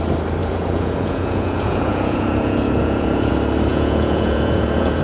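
Motorcycle running steadily while riding along, its engine mixed with wind and road rumble on the onboard microphone.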